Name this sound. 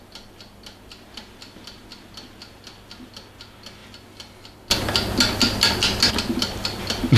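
ticking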